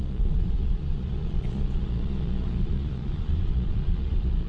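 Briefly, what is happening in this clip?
Steady low road rumble inside a Tesla's cabin while driving on an icy, slushy road, with tyre and road noise and no engine sound from the electric car.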